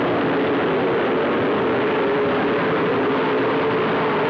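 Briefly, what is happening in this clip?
A field of dirt late model race cars running around the track, their V8 engines blending into one steady drone whose pitch wavers slightly as the cars circle.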